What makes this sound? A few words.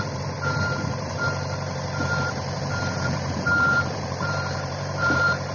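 excavator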